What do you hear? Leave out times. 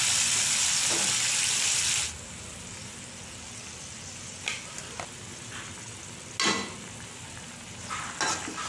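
Red sauce sizzling loudly in a hot wok as water is poured in.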